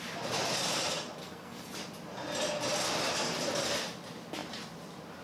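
Antique Singer treadle sewing machine cabinet with a cast-iron base being shifted on a concrete floor: two long scrapes, about half a second in and again around two and a half to three and a half seconds in, with a few light knocks between.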